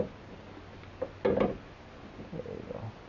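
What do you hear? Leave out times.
Hand working a headlight bulb into its housing behind the headlight: a few sharp clicks and knocks.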